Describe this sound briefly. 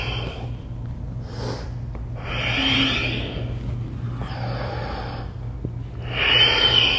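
A woman breathing deeply and audibly while moving through yoga poses.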